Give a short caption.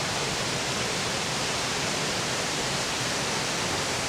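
Steady rush of falling water from a waterfall, an even hiss that slowly grows louder.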